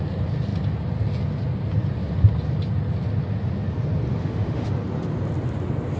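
Intercity coach's engine rumbling steadily, heard from inside the passenger cabin, with a single sharp knock about two and a half seconds in.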